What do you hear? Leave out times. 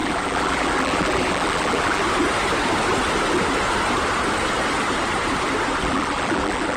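Loud rushing water. It comes in suddenly, holds steady.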